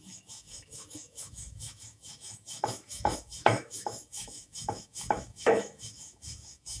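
Wooden rolling pin rolled back and forth over methi paratha dough on a wooden board, giving a steady run of short rubbing strokes, about two to three a second.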